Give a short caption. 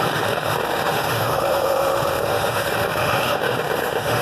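Scroll saw running and cutting through a shop-made walnut-and-aspen plywood ring blank: a steady machine buzz with the blade chewing through the wood.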